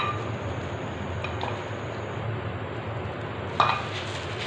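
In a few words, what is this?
dishes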